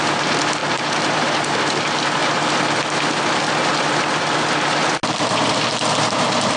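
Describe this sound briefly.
Burning wood-frame house, the fire hissing and crackling with scattered sharp pops, over the steady hum of fire-truck engines running.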